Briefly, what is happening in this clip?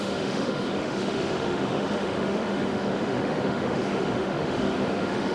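Steady mechanical hum over an even rush, with several held tones, from a Shinkansen train with its equipment running on the platform track.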